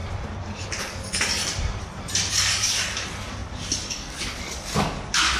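Footsteps crunching over broken glass and debris on a hard floor, a few irregular crunches with the loudest about five seconds in.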